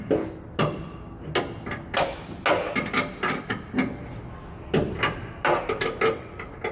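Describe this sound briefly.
Metal clicks and knocks in short, irregular bursts: a wrench and bolts being worked to fasten a padlock bracket inside a van door.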